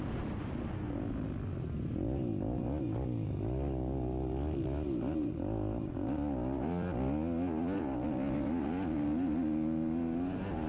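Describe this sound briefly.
Pit bike engine being ridden hard on a dirt track, its pitch climbing and dropping again and again as the rider revs through the gears and backs off for turns and jumps.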